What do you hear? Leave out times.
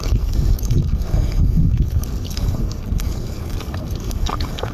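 Shallow seawater sloshing and splashing as a bare hand digs through the wet sandy bottom for clams, with irregular surges of splashing over a low rumble.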